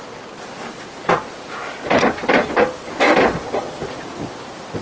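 Irregular wooden knocks and clunks: an old wooden window sash being handled and carried out through the loft floor opening. One knock about a second in, a quick cluster of several from about two to three and a half seconds, and one more near the end.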